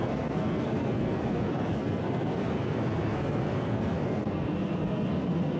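Tsunami floodwater surging past, a steady dense rushing noise with no distinct impacts. A faint thin high tone joins it about four and a half seconds in.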